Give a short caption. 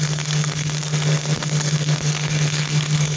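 Stick-welding (SMAW) arc on DC from a welding rectifier with an E6013 electrode.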